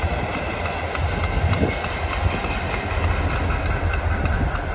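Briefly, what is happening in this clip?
Canadian Pacific diesel locomotives rolling slowly past, engines running with a steady deep rumble and wheels on the rail.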